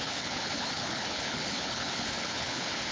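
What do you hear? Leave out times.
Steady rushing of flowing water from a stream, an even, unbroken hiss that doesn't change.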